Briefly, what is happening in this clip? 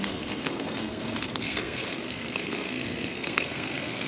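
KTM Scarp Elite mountain bike ridden slowly off-road: steady tyre and rolling noise with scattered small clicks and rattles.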